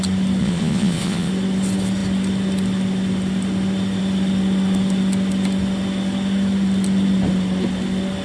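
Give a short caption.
Blue painter's masking tape crackling and ripping in short bursts as it is pulled off the roll and pressed along a motorhome's side.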